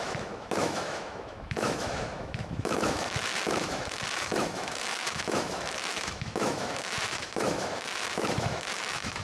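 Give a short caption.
Zeus Fireworks 'Icon' 209-shot compound firework cake firing.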